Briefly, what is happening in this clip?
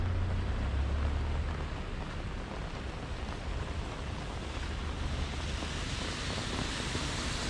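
Rain with city traffic on wet streets: a steady hiss over a low engine rumble.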